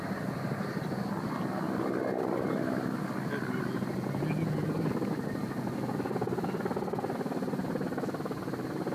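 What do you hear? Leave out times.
Firefighting helicopter flying over a forest fire.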